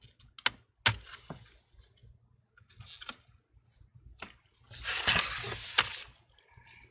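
Clicks and light knocks of a laptop's internal battery being lifted out of the plastic chassis. About five seconds in comes a longer scraping rustle as the laptop base is moved and tilted on the bench.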